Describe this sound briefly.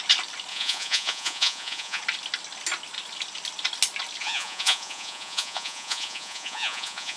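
Cooking clatter: a metal spoon and chopsticks clinking and tapping against a steel pot and bowls, many sharp clinks over a steady hiss.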